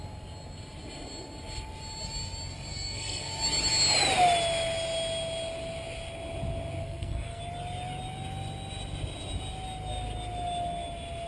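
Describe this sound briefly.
Whine of a 70 mm electric ducted fan in a radio-controlled Me 163 Komet model jet in flight, its pitch rising and falling with the throttle.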